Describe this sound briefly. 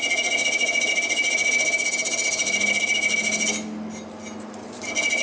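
Purple sanding stick scrubbed over the rusted cast-iron can opener, taking the rust off: a loud hissing scrape with a steady high squeal. It comes in three spells.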